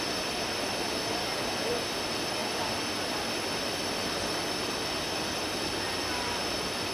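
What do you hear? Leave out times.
Open-air football match ambience: a steady, loud hiss throughout, with players' distant shouts and a few sharp ball kicks.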